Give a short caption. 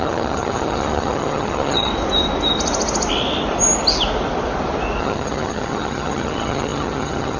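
Steady low rushing background noise outdoors.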